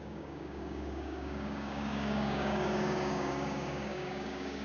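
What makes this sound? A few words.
vehicle engine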